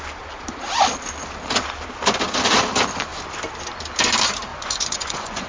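A zipper pulled in several short, quick strokes.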